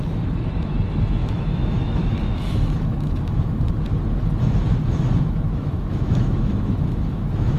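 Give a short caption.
Bicycle riding along a coarse tarmac road: a steady low rush of tyre noise and wind buffeting the microphone.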